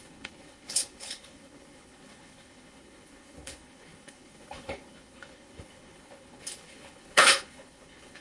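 Slip-joint pliers clicking and clinking against brass fittings as a nut is turned tight, a few scattered clicks with a louder clank late on.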